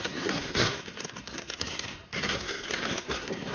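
White packing paper crinkling and rustling as a hand digs through it inside a cardboard shipping box, in two spells with a short break about two seconds in.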